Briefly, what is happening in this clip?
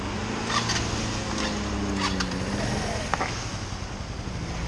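Motorcycle engine heard from the rider's seat under a constant low rush of wind and road noise.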